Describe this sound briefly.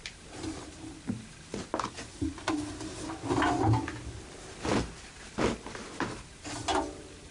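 Damp towels being pulled by hand out of a front-loading washing machine's drum: irregular rustling and soft knocks against the drum and door seal.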